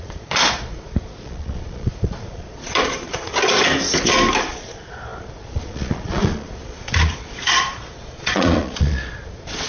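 Metal parts of a mitre saw stand clinking and scraping as they are lifted out of the box, mixed with rustling plastic wrap and polystyrene. This comes as a few irregular bursts, the longest about three seconds in.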